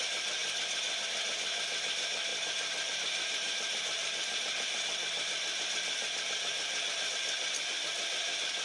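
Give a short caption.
Charcoal briquette extruder running steadily on its 5 hp electric motor while pushing a briquette out of the nozzle: an even, unbroken machine drone with a high-pitched whine.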